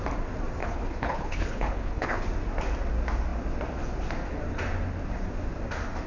Exeter, Outside Halifax Bank, High Street